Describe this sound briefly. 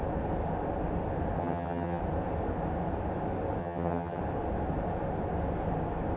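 Paint spray booth's ventilation fans running with a steady, loud drone.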